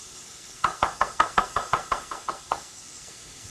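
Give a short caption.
Kitchen knife slicing brown mushrooms on a wooden cutting board, the blade knocking on the board: a single knock.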